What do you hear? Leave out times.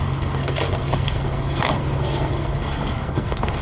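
A small cardboard product box handled in the hands: a few sharp taps and clicks.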